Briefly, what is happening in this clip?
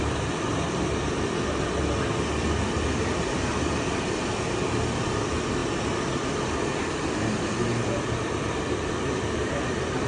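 Handheld hair dryers blowing a steady rush of air while a woman's hair is blow-dried.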